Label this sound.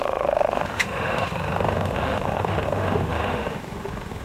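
cheetah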